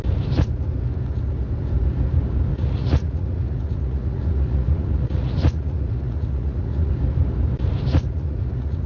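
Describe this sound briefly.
Steady low rumble of a moving road vehicle, heard from inside it.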